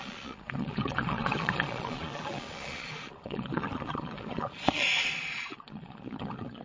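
Underwater sound of a scuba diver's exhaled bubbles gurgling irregularly. A sharp click about four and a half seconds in is followed by a short hiss, and the sound fades out at the end.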